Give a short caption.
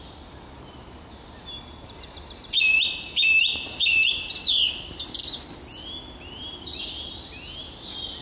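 Woodland songbirds singing: short bright phrases of quick repeated notes, coming in bursts one after another with brief pauses between them.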